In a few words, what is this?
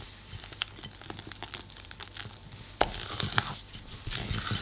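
spatula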